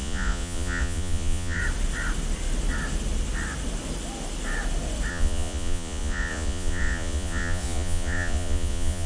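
Crows cawing: about a dozen short, harsh calls, often in pairs, over a steady low rumble.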